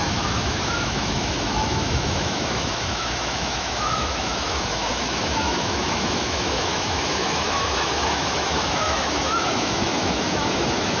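Steady, loud rushing of falling water, as from a waterfall.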